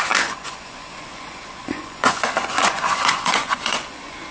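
Cardboard box of cornflour rustling and crinkling as it is handled and tipped over a glass mixing bowl. There is a short rustle near the start, then a run of quick rustles from about two seconds in until near the end.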